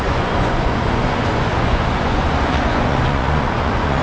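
Steady city street traffic noise: cars and buses passing on a busy avenue.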